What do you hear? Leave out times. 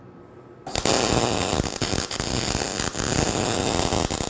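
Electric arc welding a steel axle to a caster wheel's bracket plate.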